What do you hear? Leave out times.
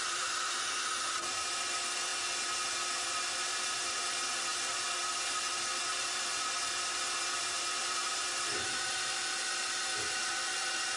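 Citizen Cincom L12 VII Swiss-type CNC lathe machining a brass part.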